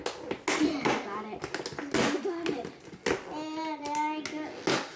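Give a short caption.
Plastic capsule packaging of a Pikmi Pops Jelly Dreams toy being handled and opened by hand, with a run of clicks, taps and crackles of plastic and tape.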